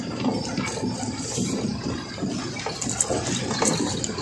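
Lorry tyres sloshing and splashing through water-filled potholes, heard from inside the cab over the truck's low running noise, with an uneven churning sound throughout.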